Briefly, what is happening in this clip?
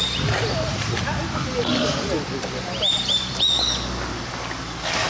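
Background murmur of people talking.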